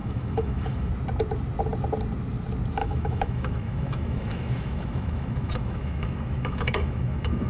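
Scattered small metallic clicks and taps as set screws on the sides of a ball rail carriage are turned by hand, over a low steady hum.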